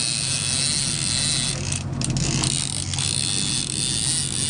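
Steady drone of a charter boat's engine running at trolling speed, with the whir of a fishing reel being cranked in against a hooked salmon.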